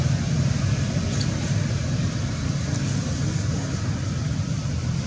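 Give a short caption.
Steady low rumbling outdoor background noise.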